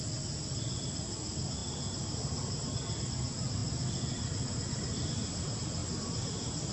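Steady, high-pitched insect chorus with a short call repeating about once a second, over a low rumble.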